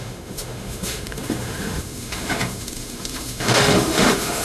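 A metal sheet pan of turkey burgers pulled out of a wall oven, a short scraping clatter on the oven rack near the end, followed by the burgers sizzling.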